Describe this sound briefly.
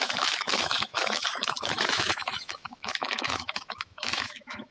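ASMR trigger sounds close to the microphone.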